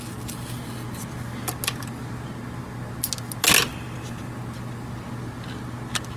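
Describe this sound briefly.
Handling noise of a model lumber load being turned over in the hands: a few light clicks and knocks.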